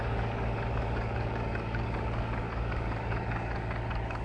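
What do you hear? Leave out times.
Farm tractor engine running steadily with an even, unchanging hum.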